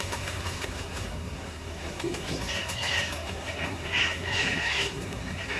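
Birds chirping and calling in quick, repeated short phrases, starting about halfway through and continuing, over a faint steady low hum.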